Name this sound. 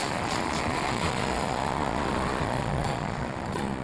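hand tools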